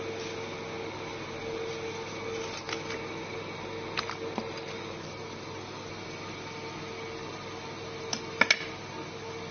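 Hand tools and metal pieces clinking sharply as they are picked up and set down on a workbench, a few times, over a steady machine hum.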